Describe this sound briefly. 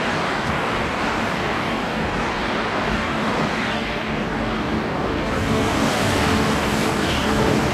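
The sea.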